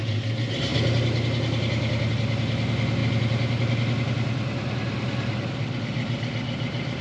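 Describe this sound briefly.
A 1981 Chevrolet Camaro's engine running steadily as the car drives.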